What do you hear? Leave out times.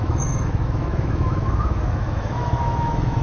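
Busy market street: motorbike and scooter engines running and passing at low speed, over a steady low rumble and indistinct chatter of shoppers and vendors.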